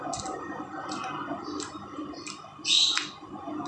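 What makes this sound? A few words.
chewing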